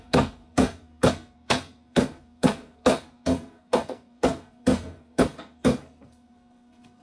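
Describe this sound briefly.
Hammer tapping on the steel edge of a new lower door skin patch panel.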